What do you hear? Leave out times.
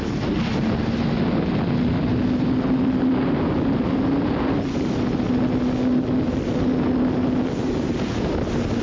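Suzuki GSX-R1000 sport bike's inline-four engine running steadily at high speed.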